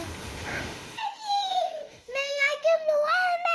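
About a second of rustling noise, then a child's voice making a long, drawn-out wordless sound held at a steady pitch.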